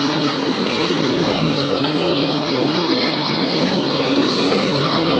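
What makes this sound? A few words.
birds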